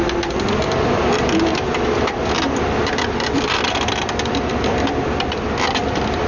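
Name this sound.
machine engine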